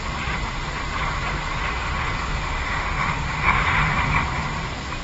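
Wind rumbling on the microphone, with a faint hiss that swells over the middle seconds and fades near the end.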